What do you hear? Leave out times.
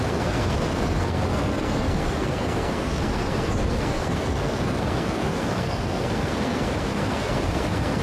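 Small waves breaking and washing over a shingle and rock beach, a steady rush of surf.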